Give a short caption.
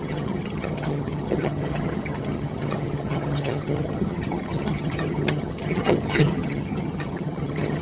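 Wind buffeting the microphone aboard a small boat over a steady low hum.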